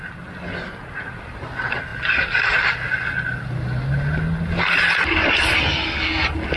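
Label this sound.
trolling motor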